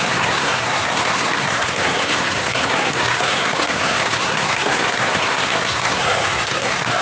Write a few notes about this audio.
Sounds from the fountain Beauty at the New York Public Library entrance.